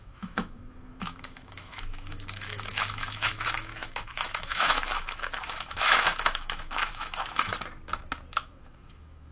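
Foil trading-card pack wrapper being crinkled and torn open by hand: a run of crackling starts about a second in, is loudest around the middle, and dies down near the end.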